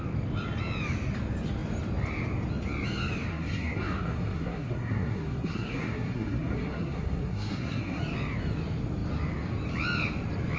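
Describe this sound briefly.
Many crows cawing, call after call overlapping, over a steady low city rumble.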